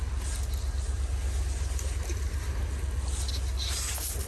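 Steady low rumble over the rushing of a shallow creek riffle. Near the end, rustling and crackling of a jacket sleeve rubbing on the phone as a fish is hooked.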